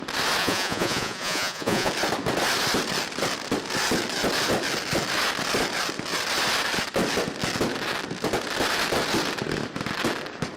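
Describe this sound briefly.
1.3G display fireworks in a finale barrage: near-continuous loud shell bursts and crackling.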